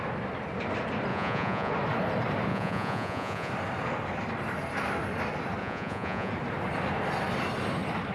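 Intermodal freight train rolling past, its wheels running steadily on the rails.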